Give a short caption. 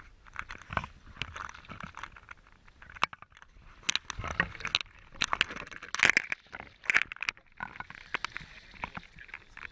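Water splashing and sloshing against a GoPro's waterproof housing at the sea surface.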